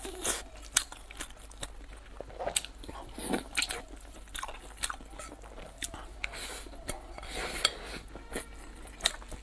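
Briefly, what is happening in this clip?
Close-miked eating sounds: chewing and biting on sauce-braised meat and rice, with many small wet clicks.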